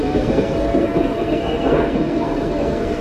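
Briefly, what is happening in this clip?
Passenger railcars of a steam excursion train rolling past on the rails: a steady rumble of wheels and running gear, with a faint steady ringing tone over it.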